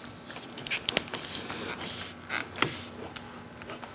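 Plastic trim tool working a cable down into the groove of a rubber windshield molding: faint scattered scrapes and small clicks, with a few sharper ticks about a second in and again near three seconds.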